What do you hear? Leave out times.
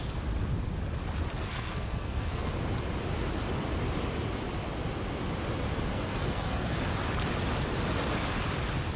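Ocean surf breaking and washing over shoreline rocks, a loud, steady rush of water, with wind buffeting the microphone.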